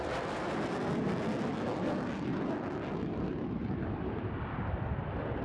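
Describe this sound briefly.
Lockheed Martin F-35A Lightning II's single Pratt & Whitney F135 turbofan running at full power in afterburner.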